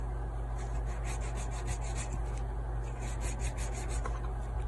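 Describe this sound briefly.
A toothbrush wrapped in a rag scrubbing a door lock cover by hand to polish it: quick, fine back-and-forth rubbing strokes in spurts with short pauses, over a steady low hum.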